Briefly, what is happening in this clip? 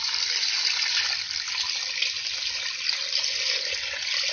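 Palm fruit water poured in a steady stream from a bowl into a pot of broth and meat, splashing as it lands.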